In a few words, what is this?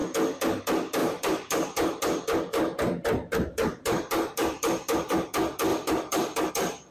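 hammer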